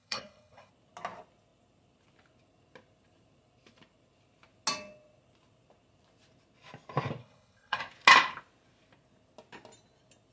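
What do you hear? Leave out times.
A large metal spoon stirring and scraping in an enamelled pot of simmering rice and chicken, with clanks and knocks against the pot.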